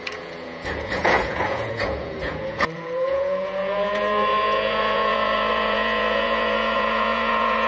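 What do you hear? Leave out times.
Small side-loader garbage truck's hydraulics whining steadily.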